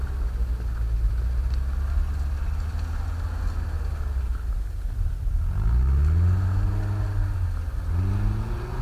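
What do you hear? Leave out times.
Off-road 4x4's engine running steadily through deep snow.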